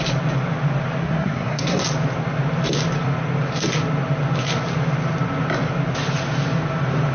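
Kitchen knife cutting turnip and green stems on a wooden cutting board: separate knocks of the blade against the board, roughly one a second, over a steady low hum.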